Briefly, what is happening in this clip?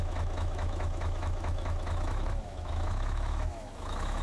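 Mercedes-Benz Actros 1843's V6 diesel idling steadily, freshly started after standing a long time, with a fast even exhaust pulse close to the tailpipe.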